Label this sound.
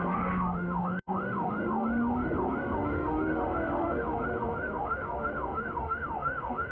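police siren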